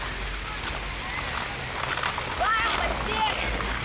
Ventspils, Latvia, at central fountain
Big "sea boat" type fountain with kids playing in it.
13 July 2021, ~21:00